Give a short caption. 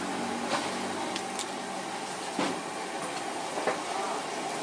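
Cleaver chopping mud crabs on a wooden chopping block: scattered sharp knocks, irregularly spaced, over a steady background hiss.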